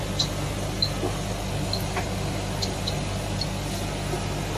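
Electric pet clippers running with a steady buzz while trimming a Lhasa apso puppy's coat, with a few faint light ticks.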